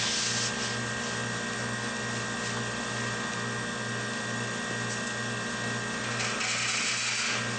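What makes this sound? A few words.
electrical hum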